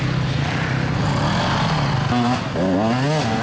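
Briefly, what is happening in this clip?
Enduro dirt bike engines running and revving as riders force them up a steep, muddy forest slope.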